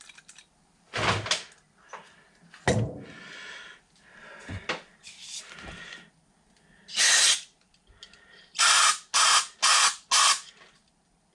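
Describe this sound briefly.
Short hissing blasts of aerosol cleaner sprayed through a straw into the passages of a disassembled small-engine carburetor, to clear and check its jets for clogs: about eight blasts in all, four of them in quick succession.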